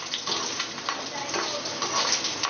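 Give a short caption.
Dry fruits (cashews and almonds) sizzling as they fry in hot ghee in a steel kadhai. A perforated steel spoon stirs them in quick repeated strokes, scraping and clinking against the pan.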